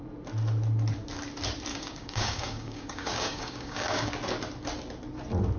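Foil trading-card pack being crinkled and torn open by hand: a run of sharp crackles with a few louder snaps.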